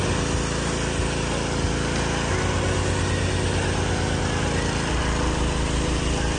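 A small engine running steadily, its low hum shifting slightly in pitch now and then.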